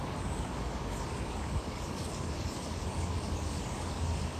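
Steady low rumble of outdoor background noise, with a few faint high chirps around the middle.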